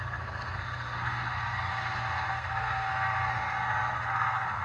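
HO-scale model locomotive's LokSound V5 sound decoder playing a diesel engine sound through its small speaker, steady and getting louder about a second in as the model runs toward the microphone, over a low steady hum.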